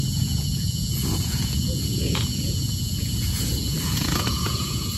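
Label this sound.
cat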